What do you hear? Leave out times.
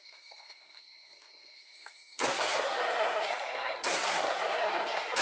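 Rifle gunfire.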